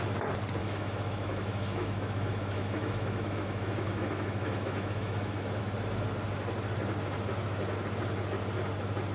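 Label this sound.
spot welder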